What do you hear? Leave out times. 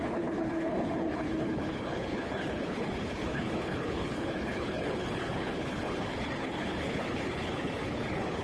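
Freight train of tank wagons passing close by.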